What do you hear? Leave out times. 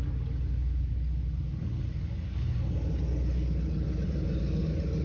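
Wind buffeting the camera's microphone.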